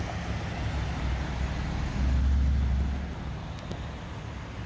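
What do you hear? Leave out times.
Ferrari California's V8 accelerating away, its pitch rising in two sweeps as it changes up a gear.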